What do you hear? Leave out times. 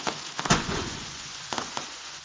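Fireworks going off from a bell tower.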